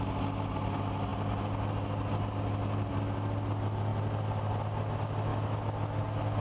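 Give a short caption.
Case 311-B tractor engine running steadily at a constant speed, on its first run after standing unused for two years.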